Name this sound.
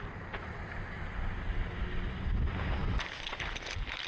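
footsteps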